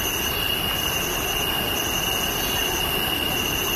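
Insects singing at night: one steady high trill, with a second, higher trill coming and going in bouts of about a second, over a faint hiss.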